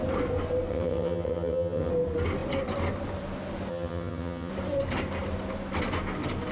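Tigercat 234B knuckleboom log loader running under work: a steady diesel drone with a whine that wavers slightly, and a few sharp knocks.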